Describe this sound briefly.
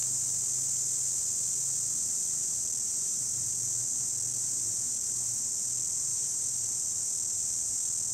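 Orange cicada singing.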